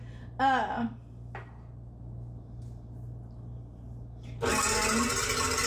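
KitchenAid stand mixer switched on about three-quarters of the way in, its motor starting suddenly and running loudly as it beats egg whites with cream of tartar in the steel bowl.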